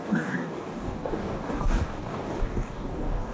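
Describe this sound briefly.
River water rushing over a shallow rocky rapid.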